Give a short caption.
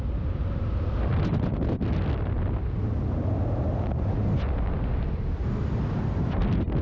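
Wind buffeting the microphone of a camera worn by a skydiver flying under an open parachute canopy.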